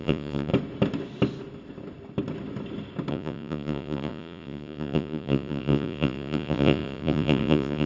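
Many fireworks going off at once, near and far: a steady run of sharp bangs and crackles at irregular intervals over a constant low rumble.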